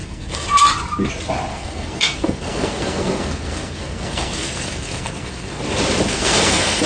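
Handling noises: a few sharp clicks and knocks over faint rustling, then a longer rustle near the end.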